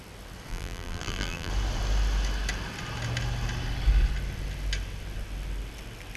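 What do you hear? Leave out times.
Pickup truck with a front snowplow blade driving past through fresh snow.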